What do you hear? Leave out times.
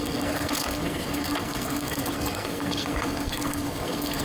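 Scattered light clicks and taps as bolts are fitted by hand into a plastic motorcycle mudguard and its metal brackets.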